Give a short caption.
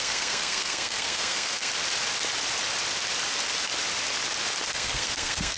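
Steady rain falling on leaves and ground: a continuous hiss with scattered sharp ticks of single drops.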